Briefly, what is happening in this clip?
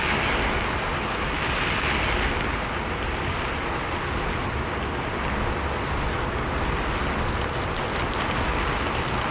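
Steady rain, an even hiss scattered with many small drop ticks.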